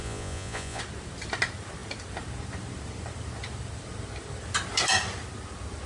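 Scattered light metallic clicks of hand tools and small screws on a Land Rover's steel chassis, with a sharper double click about five seconds in, over a low steady hum.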